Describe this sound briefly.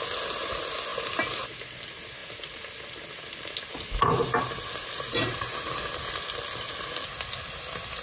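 Onions and rendang spice paste sizzling in an enamelled cast-iron pot while a silicone spatula stirs and scrapes.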